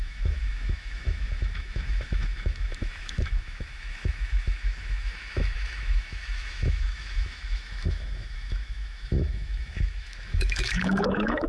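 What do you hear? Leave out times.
A waterproof camera's microphone picks up low rumble and frequent thumps above the sea.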